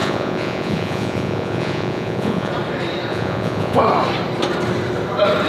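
Gym background: indistinct voices over a steady hum, with a sharp knock just after the start.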